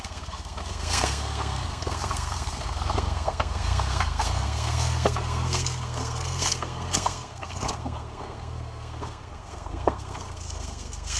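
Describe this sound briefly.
Suzuki Jimny JB23's small three-cylinder turbo engine running with a low rumble as the 4x4 crawls slowly over rocks, its tyres crunching and cracking over stones and gravel in sharp, scattered clicks.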